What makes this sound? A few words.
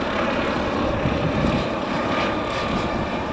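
aircraft engine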